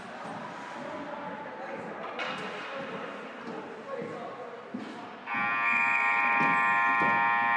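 Ice rink scoreboard horn sounding loud and steady, starting about five seconds in and holding to the end. Before it, the rink's low background of skates and distant voices.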